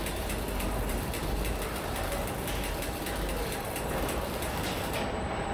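Steady running noise of automated assembly-line machinery, with a low rumble and frequent light clicks and knocks.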